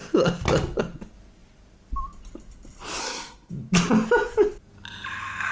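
A man laughing in short bursts, then a breathy exhale and another brief burst of laughter. About four and a half seconds in, a steady hum with a hiss starts.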